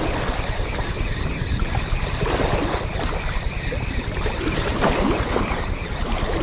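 Wind buffeting an action camera's microphone, with shallow sea water lapping and splashing around a rocky reef flat.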